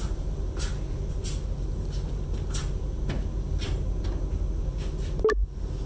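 Steady low hum of lab room tone with faint scattered ticks. About five and a half seconds in, one sharp loud knock is followed by a brief dropout.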